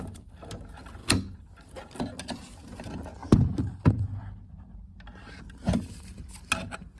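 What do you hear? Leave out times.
Irregular clicks and knocks of a screwdriver and plastic parts inside an open boiler as the clip holding its split automatic air vent is worked free.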